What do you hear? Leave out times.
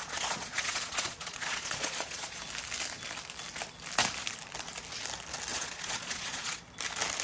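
Plastic packaging of a diamond painting kit crinkling and rustling as it is opened by hand.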